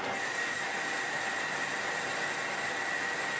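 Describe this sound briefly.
Boring bar with a carbide insert cutting inside the bore of a cast plate spinning in a lathe, with a loud, steady high-pitched squeal over the machine noise.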